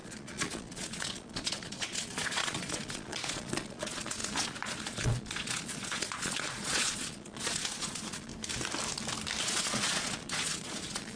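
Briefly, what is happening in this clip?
Clear plastic shrink wrap crinkling and tearing as it is pulled off a cardboard graphics-card box.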